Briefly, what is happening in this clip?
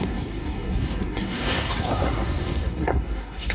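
Water splashing and sloshing beside a boat hull as a hooked wels catfish thrashes at the surface.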